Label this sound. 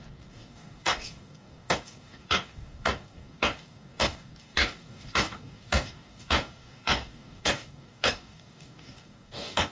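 hatchet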